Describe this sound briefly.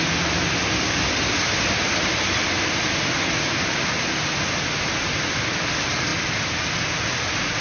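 Heavy rain falling steadily, a dense even hiss, with a low rumble underneath that swells and fades several times.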